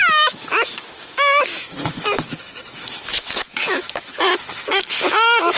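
Newborn puppies nursing: one pup squeals and whimpers in high, wavering cries. There is a long cry at the start, then short squeaks, and a lull with a few sharp clicks near the middle. Longer, lower cries come back in the second half.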